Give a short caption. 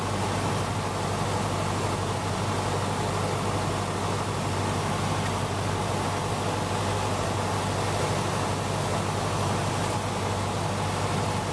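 Cessna single-engine piston engine and propeller droning steadily, heard from inside the cockpit, with rushing air noise, on final approach to land.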